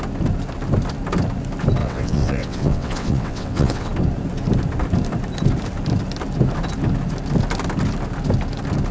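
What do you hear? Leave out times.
Storm wind outdoors: a steady rushing noise with frequent irregular low thumps and crackles.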